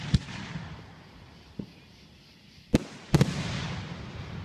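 Aerial firework shells bursting overhead with sharp bangs: one just after the start, a small pop, then two close together about three seconds in. Each bang is followed by a lingering hiss and crackle as the stars burn out.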